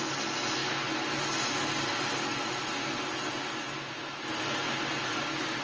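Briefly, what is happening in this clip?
Boxford metal lathe running and taking a facing cut on a metal workpiece, a steady machine hum with the hiss of the cutting tool.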